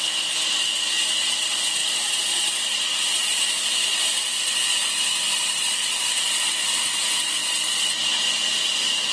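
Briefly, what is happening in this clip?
Band saw running and cutting through a block of wood, a steady high whine over a constant hiss.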